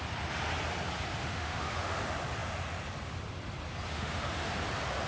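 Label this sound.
ocean waves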